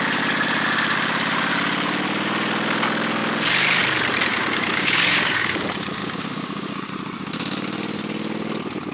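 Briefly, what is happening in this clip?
Riding lawn mower's engine running under load as the mower churns through a mud bog, its pitch rising and falling with the throttle.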